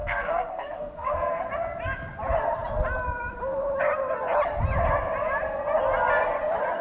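A pack of rabbit hounds baying and howling together as they run a freshly jumped rabbit, their voices overlapping without a break.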